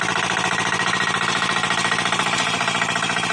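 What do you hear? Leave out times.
Two-wheel hand tractor's single-cylinder diesel engine running steadily with a fast, even knock.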